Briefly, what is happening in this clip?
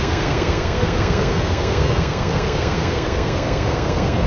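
Steady rushing of a waterfall and a river running over rocks.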